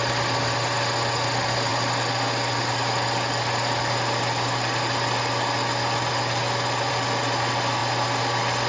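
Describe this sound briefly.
Metal lathe running with a boring bar cutting the inside of a steel ring: a steady, even machine noise with a low hum.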